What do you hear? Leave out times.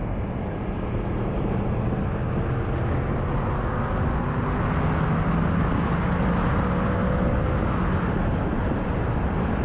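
Motorcycle engine running at road speed under heavy wind rush over the microphone. The engine note climbs several times as the rider rolls on the throttle.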